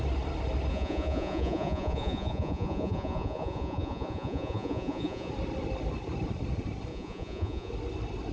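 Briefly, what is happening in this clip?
Narrow-gauge passenger train rumbling along the track and slowing, heard from an open carriage, with a faint whine that falls slowly in pitch.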